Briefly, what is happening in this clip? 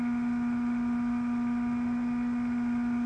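Bixler v1.1 foam RC plane's electric motor and pusher propeller running at a steady throttle, a constant even whine with no change in pitch. It is heard from the onboard camera over a low rush of wind on the microphone.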